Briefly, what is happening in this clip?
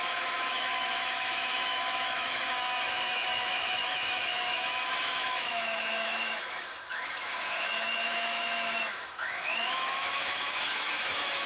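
Electric hand mixer running steadily, its beaters working through a thick cottage cheese mixture in a bowl.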